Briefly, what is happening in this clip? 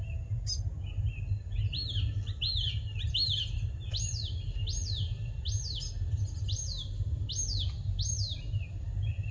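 Small birds chirping and calling faintly.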